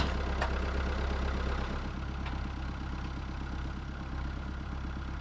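Farm tractor engine running steadily at a low, even speed, faint, easing off in loudness over the first couple of seconds.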